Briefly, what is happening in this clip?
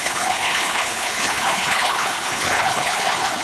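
Loynds 50 kg chocolate refiner conche running, its electric gear motor turning the refiner: a steady mechanical whir with a constant mid-pitched whine.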